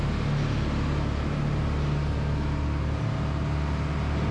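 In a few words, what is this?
boat engine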